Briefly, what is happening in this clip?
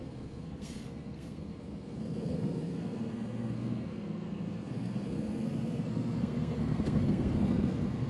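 Inside a NABI 40-SFW transit bus, its Caterpillar C13 ACERT diesel engine running steadily.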